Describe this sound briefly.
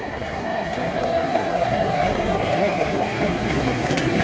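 Two Class 66 diesel locomotives, each with a two-stroke V12 engine, work at either end of a railhead treatment train of tank wagons as it passes. The engine drone builds as the lead loco approaches.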